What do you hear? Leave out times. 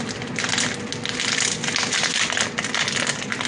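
Crinkly plastic wrapper of a packet of banana-cream wafers crackling irregularly as it is handled and opened by hand.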